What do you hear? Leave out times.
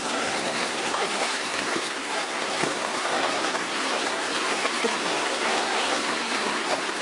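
Shallow river rushing over rocks.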